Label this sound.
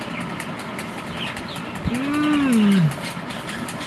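human voice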